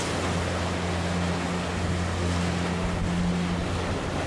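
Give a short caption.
Ocean surf breaking, with gusty wind buffeting the microphone, over a steady low hum.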